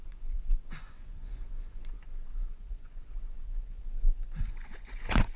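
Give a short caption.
Water sloshing and splashing against the hull of a sit-on fishing kayak, in a few short washes.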